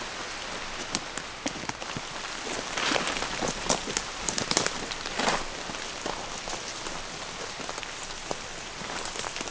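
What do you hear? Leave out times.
Footsteps crunching through leaf litter, with brush swishing against clothing and twigs crackling.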